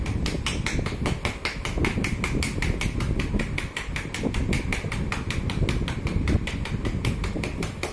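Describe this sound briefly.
Rapid, even patter of hand taps from chest percussion on a patient's chest, a chest physiotherapy technique for loosening lung secretions, over a steady low rumble.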